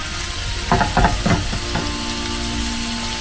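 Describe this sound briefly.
Raw cubed meat and sliced onions sizzling in hot oil in a non-stick frying pan, stirred with a wooden spatula that scrapes and knocks against the pan in several short clusters.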